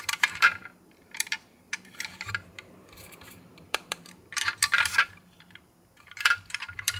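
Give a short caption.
Toy ambulances being handled and picked out of a box, making irregular clicks, clinks and plastic rattles with short quiet gaps between them.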